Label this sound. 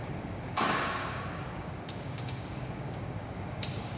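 metal cover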